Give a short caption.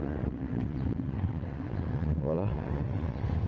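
Low, uneven outdoor rumble of wind on the microphone.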